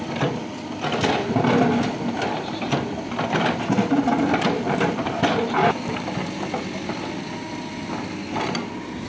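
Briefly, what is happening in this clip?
Mahindra SX90 backhoe loader running while its bucket digs into broken brick and concrete rubble, giving irregular knocks, clatters and scrapes over the engine's steady sound.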